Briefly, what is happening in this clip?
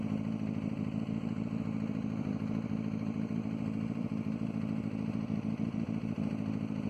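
Diesel-electric locomotive engine of a GE C30-7 running with a steady low drone while shunting.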